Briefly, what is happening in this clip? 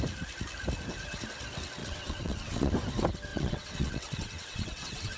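Shimano Spin Joy 30 surf spinning reel being cranked right by the microphone as line is reeled in.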